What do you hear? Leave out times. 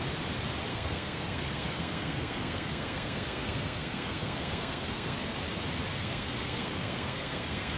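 Kaparkan Falls, a wide multi-tiered cascade, pouring down its terraces: a steady, loud rush of falling water.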